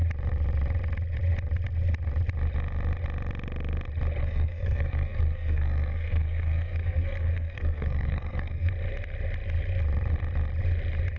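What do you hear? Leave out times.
Several classic motorcycle engines, among them a Norton 750 Commando's parallel twin close to the microphone, idling together in a loud, steady low rumble.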